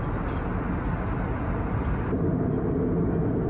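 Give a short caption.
Steady low drone of a jet airliner in flight, heard inside the cabin: engine and airflow noise.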